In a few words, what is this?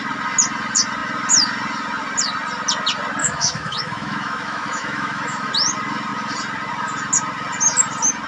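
orange-headed thrush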